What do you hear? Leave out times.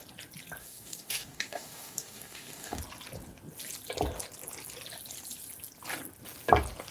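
Wooden chopsticks mixing thick black bean sauce into a big plate of jjajangmyeon noodles.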